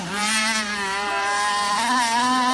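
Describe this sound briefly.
Radio-controlled powerboat's two-stroke chainsaw engine running hard at speed, its high buzzing note dropping and climbing again several times as the throttle is eased and opened.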